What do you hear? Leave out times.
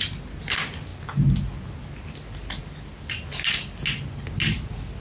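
Small plastic interlocking building blocks clicking and rattling as they are pressed together and handled, in irregular clusters of sharp clicks.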